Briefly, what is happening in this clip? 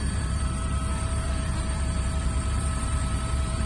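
Helicopter in flight heard from inside the cockpit: a steady drone of engine and rotor with a strong low rumble and a few steady whining tones above it.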